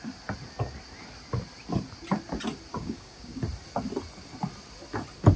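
Footsteps of several people walking down a long flight of outdoor steps: irregular thuds, one to three a second, with one heavier step about five seconds in.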